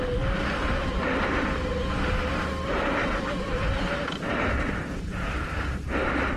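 Electric mountain bike ridden over a dirt trail: a steady motor whine over tyre and drivetrain rattle and wind on the microphone, with one sharp knock about four seconds in.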